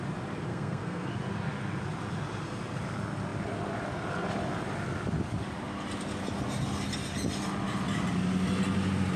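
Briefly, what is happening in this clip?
Helicopter circling overhead, a steady drone whose pitch drifts slightly up and down as it moves.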